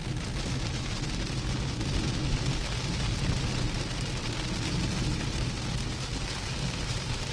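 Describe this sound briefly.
Heavy rain hitting a car's roof and windscreen, heard from inside the cabin, over the steady low rumble of the car driving on a wet, flooded road.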